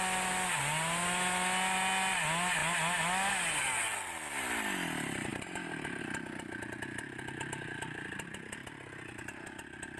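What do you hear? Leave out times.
Husqvarna 395 XP two-stroke chainsaw cutting rubberwood logs. The engine runs at high revs, its pitch sagging and recovering again and again as the chain bites and clears the wood.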